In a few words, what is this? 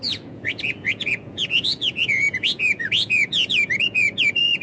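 bird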